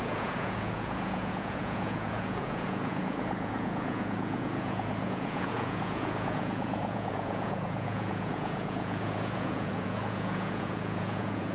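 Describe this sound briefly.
A large drift-fishing boat's engines running with a steady low drone under churning surf and wind buffeting the microphone.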